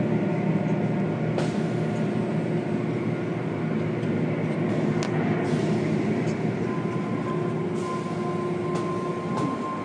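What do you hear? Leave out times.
Automatic tunnel car wash machinery running: a steady machine hum with a high whine, over the rush of water spraying. A few short knocks.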